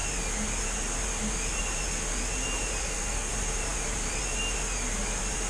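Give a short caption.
Steady mechanical whir and hum from a running motor.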